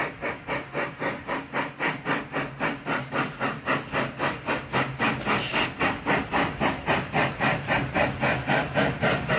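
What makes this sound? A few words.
steam locomotive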